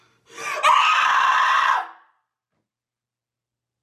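A girl screams once, loudly, for about a second and a half. It then cuts off to dead silence.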